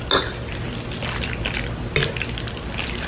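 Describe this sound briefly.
Metal fork twirling saucy spaghetti on a plate: soft wet stirring sounds.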